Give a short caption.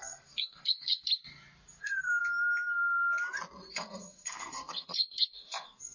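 Caged ciblek (bar-winged prinia) singing loudly.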